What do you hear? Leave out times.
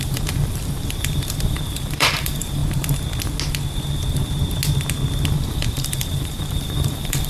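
Campfire burning with a steady low rumble and constant wood crackle.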